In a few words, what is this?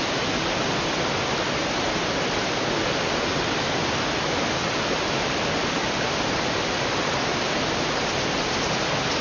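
hammer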